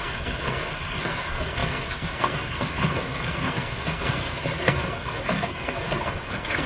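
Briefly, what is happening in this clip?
Paddle wheel of a homemade pedal boat churning water, slowly growing louder as the boat approaches.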